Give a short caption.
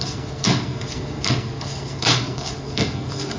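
Playing cards dealt one at a time onto a wooden table.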